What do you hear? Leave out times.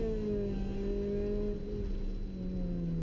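Honda Civic EG's B18C 1.8-litre VTEC four-cylinder engine pulling hard on track, heard from inside the cabin.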